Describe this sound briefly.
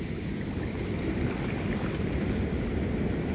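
Ocean surf breaking and washing up the sand, a steady rush that swells and eases, with wind rumbling on the microphone.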